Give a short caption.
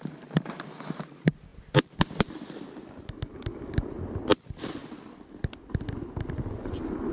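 Someone walking through dry brush and reeds.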